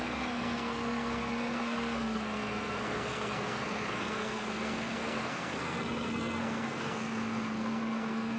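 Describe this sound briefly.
Diesel tractor engines running steadily at low revs.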